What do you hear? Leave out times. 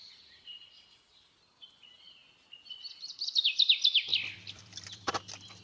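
A songbird singing in bouts of rapid high chirps and trills.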